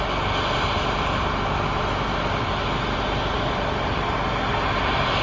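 Claas Lexion 780 TerraTrac tracked combine harvester running steadily under load while harvesting an oilseed crop with a MacDon FD140 draper header.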